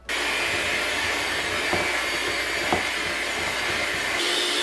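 Handheld electric mixer switched on about a third of a second in, then running steadily with a whirring motor as its beaters whip cream cheese, peanut butter and powdered sugar in a stainless steel bowl. There are a couple of short knocks of the beaters against the bowl, and the tone shifts slightly near the end.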